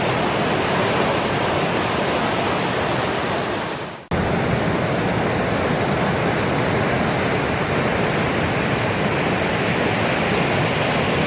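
Ocean surf breaking, a steady rushing noise of waves. Just over three and a half seconds in it fades out to near silence and cuts straight back in.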